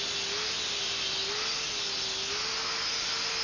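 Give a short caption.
Angle grinder with an abrasive cut-off disc running under load, cutting through a round steel pipe while it is worked around the circumference.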